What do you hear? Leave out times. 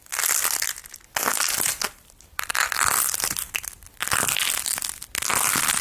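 Hands crushing and breaking hardened clay macarons, the clay cracking and crackling in about seven separate bursts.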